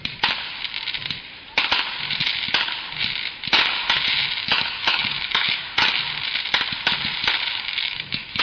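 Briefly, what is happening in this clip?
Aerial fireworks going off.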